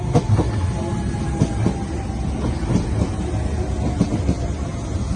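Docklands Light Railway train passing close by: a deep rumble of wheels on rail, with a clack from the rail joints about once a second and an electric motor whine that falls slowly in pitch.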